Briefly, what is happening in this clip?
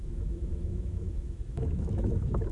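Wind rumbling on the microphone with water slapping against a kayak's hull.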